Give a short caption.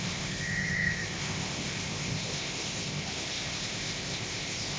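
A steady low mechanical hum, like a motor or engine running.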